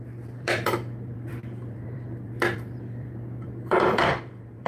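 Knife clinking against a small plate and a glass bowl as butter is cut and pushed off into the bowl: a handful of sharp clicks, with the loudest pair about four seconds in.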